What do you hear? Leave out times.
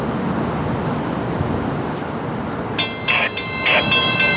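Steady rumble of a train.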